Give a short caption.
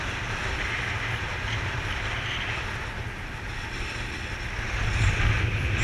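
Wind rushing over the camera microphone during paraglider flight.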